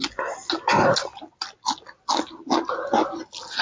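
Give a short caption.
Several people chewing and smacking their lips while eating rice and egg curry with their hands, in an irregular string of short wet clicks and smacks.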